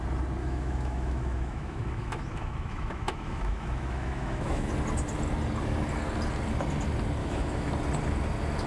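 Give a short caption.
An engine running steadily at low revs, its note shifting a couple of times, with a few light knocks over it.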